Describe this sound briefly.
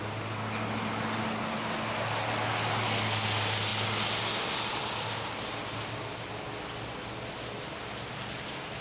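Two motor vehicles passing in turn, each a rising and fading rush of engine and road noise.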